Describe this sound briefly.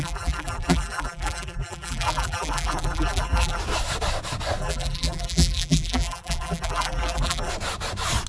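An ultra-fine Scotch-Brite hand pad scuffing the vinyl surface of a car console in rapid back-and-forth strokes, a steady scratchy rubbing. The vinyl is being roughed up so that paint has something to stick to.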